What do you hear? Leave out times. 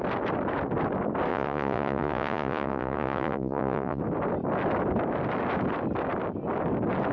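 Wind buffeting the microphone, mixed with the indistinct chatter of a large group of people.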